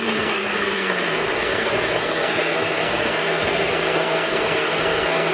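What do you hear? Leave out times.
Electric blender running, blending mango cubes, ice cubes and milk into a shake.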